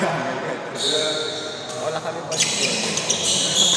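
Badminton rackets striking a shuttlecock a few times, sharp clicks in the second half as a rally gets going, over the chatter of spectators' voices.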